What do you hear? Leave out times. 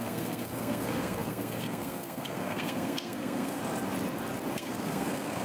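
Shredded cheese and meat sizzling on a hot Korean barbecue grill plate, a steady hiss.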